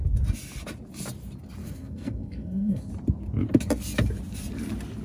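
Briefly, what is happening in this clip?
Hands fitting a metal under-dash panel and starting its quarter-inch screws by hand: irregular rustling, taps and small metal clicks.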